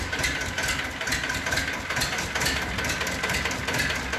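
TAFE 25 DI tractor's two-cylinder diesel engine idling with a steady, even beat.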